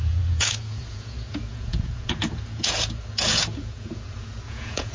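Cordless DeWalt brushless driver whirring in short bursts, three times, as a hose clamp is undone on a boat's bilge pump hose. Two sharp clicks come near the end.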